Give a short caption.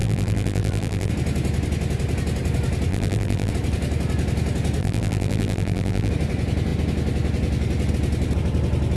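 Engine of a motorized wooden river boat running steadily with a rapid, even putter.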